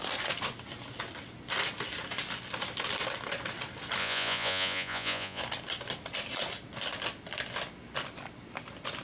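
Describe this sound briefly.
Writing a number on a piece of paper and handling the paper.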